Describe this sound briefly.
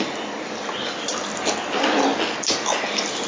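Cooked rice being mixed and kneaded by hand on a steel plate: soft, wet squishing with scattered light clicks and taps.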